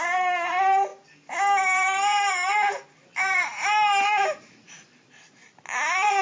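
Baby making a series of drawn-out, whiny, cry-like calls, each about a second long and rising then falling in pitch, with short breaks between them and a longer pause before the last.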